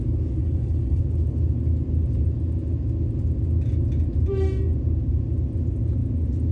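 Diesel-electric locomotive 4524 of the State Railway of Thailand, a GE CM22-7i, running with a steady low rumble. About four and a half seconds in, a short single-pitched toot sounds for about half a second.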